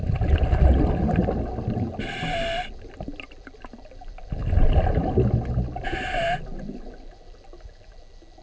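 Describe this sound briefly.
Water sloshing and gurgling around an underwater camera as it is moved through the water.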